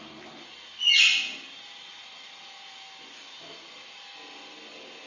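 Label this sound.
parakeet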